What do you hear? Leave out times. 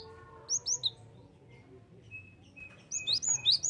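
Cinereous tit (gelatik batu) singing.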